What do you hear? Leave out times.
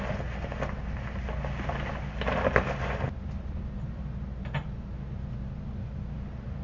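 Cloth rustling in a few short bursts as a drawstring bag is handled and slung on over a wool coat, with a few light clicks and a steady low hum underneath.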